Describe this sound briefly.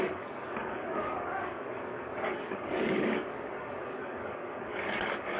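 Handling noise as a sewer inspection camera is worked down the pipe: two brief rubbing swishes and a couple of sharp clicks over a steady hiss.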